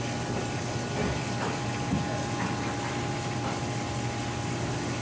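Steady whir and hiss of kitchen machinery with a constant hum, under a few faint knocks of a knife working through a large tuna carcass and a sharp click near the end.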